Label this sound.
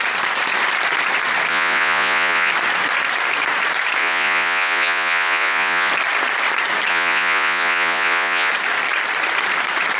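applause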